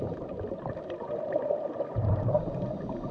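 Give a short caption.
Continuous gurgling, bubbling water heard as if underwater, with irregular low rumbles coming and going.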